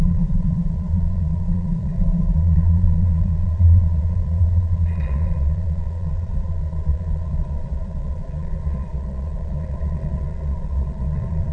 Las Palmas, Gran Canaria, support wire
contact microphones on bus station's support wire
Las Palmas de Gran Canaria, Las Palmas, Spain, 24 January, 21:40